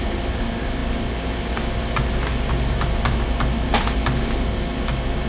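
Light, irregular clicks and taps of a stylus on a pen tablet as equations are handwritten, over a low steady hum.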